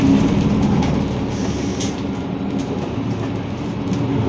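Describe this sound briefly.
Interior sound of a Mercedes-Benz Citaro G articulated city bus on the move: engine and drivetrain running with a steady hum that swells and eases a few times as the bus pulls away and slows, with an occasional brief rattle.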